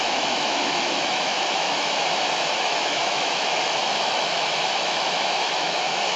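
Steady rushing static hiss from a handheld FM receiver tuned to the 2-metre amateur band, with no voice on the channel: the open channel between the International Space Station astronaut's replies.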